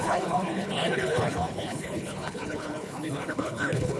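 Overlapping chatter and calls of spectators and players at a football match. A sharp thud near the end, the loudest sound, comes from the ball being kicked, with a fainter knock earlier.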